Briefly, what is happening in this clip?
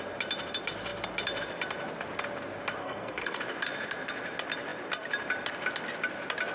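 Blacksmiths' hand hammers forging steel bar on anvils.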